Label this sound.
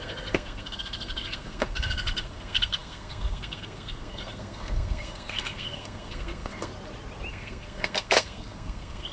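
birds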